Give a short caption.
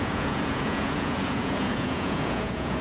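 Heavy diesel construction machinery running: a steady engine drone with a low hum, with a few knocks and clanks now and then.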